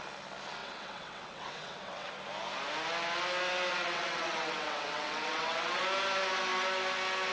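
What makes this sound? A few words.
chainsaw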